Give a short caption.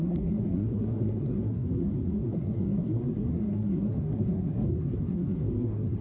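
Cabin noise of a Boeing 737-800 climbing out shortly after takeoff, heard from a window seat aft of the wing: a loud, steady, deep roar of its CFM56-7B engines and the airflow, with a faint high whine.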